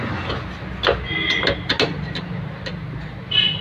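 A flat screwdriver clicking and scraping on a drum brake shoe's hold-down spring and retainer cup as it is pressed down and twisted, with short metallic rings from the spring parts. There are a few clicks, with the loudest click and ring near the end.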